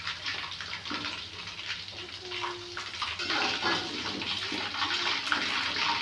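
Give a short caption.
Battered chicken pieces sizzling and crackling in hot oil in a wok.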